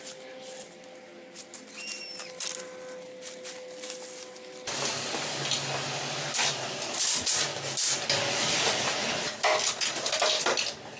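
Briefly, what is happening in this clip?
Dry reed stalks and brush being pulled, broken and cut by hand.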